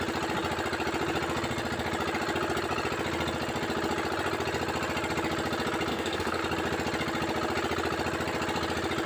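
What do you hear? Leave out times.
A small boat engine running steadily with a fast, even beat.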